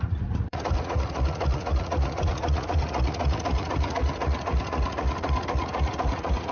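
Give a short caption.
Công nông farm truck's single-cylinder diesel engine running under load as the truck drives across a field.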